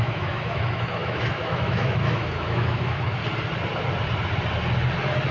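Steady low rumble with a hiss above it, a continuous background noise.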